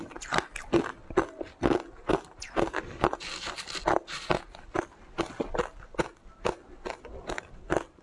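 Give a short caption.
Close-up crunching of chunks of purple coloured ice being bitten and chewed.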